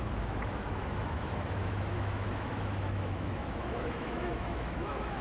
neoscenes: stairs at Australia Square
Sydney NSW, Australia, 12 November 2009